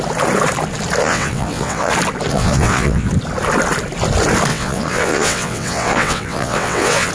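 Wind buffeting the phone's microphone, a noisy rumble that swells and fades in rough pulses, with a strong low gust about three seconds in.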